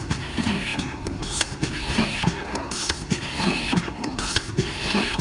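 Blowing-type automatic screw fastening machine running through screws at about one every one and a half seconds. Each cycle brings a burst of air hiss, sharp clicks and a falling motor whine as the screwdriver spindle drives a screw.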